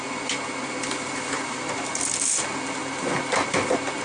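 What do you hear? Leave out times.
Small clicks and rustling from hands working wires and a soldering tool at a soldered wire splice.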